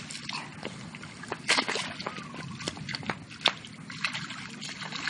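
Shallow muddy water sloshing and splashing as hands grope through it, with a few sharp splashes, the strongest about one and a half and three and a half seconds in.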